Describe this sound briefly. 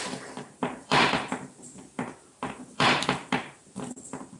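A screw being driven by hand with a screwdriver into soft pine without a pilot hole: a series of short, irregular knocks and creaks as the screwdriver is turned and pressed down.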